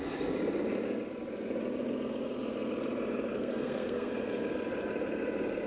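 Simulated diesel engine sound from the sound module of a scale RC Scania R730 tipper truck, a steady low drone as the truck drives slowly.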